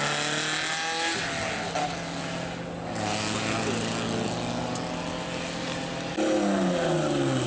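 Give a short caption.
A pre-war vintage sports car's engine accelerating away.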